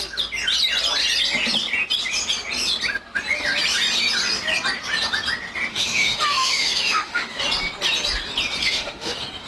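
Many caged songbirds singing and chirping at once. Their short calls and whistled glides overlap densely and never break off.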